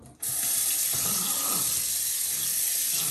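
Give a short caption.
Kitchen sink tap running, with a few knocks and softer water sounds early on.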